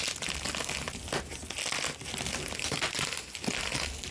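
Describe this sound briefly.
Blocks of gym chalk being snapped and crushed in the hands: a continuous dry crunching and crackling broken by many sharp snaps.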